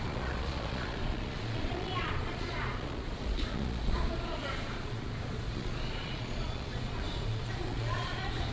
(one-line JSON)
{"title": "恆春公有市場, Hengchun Township - Public retail market", "date": "2018-04-02 16:10:00", "description": "In the Public retail market, traffic sound", "latitude": "22.00", "longitude": "120.75", "altitude": "23", "timezone": "Asia/Taipei"}